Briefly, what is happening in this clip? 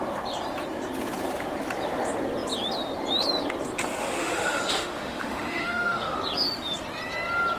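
Wild birds calling.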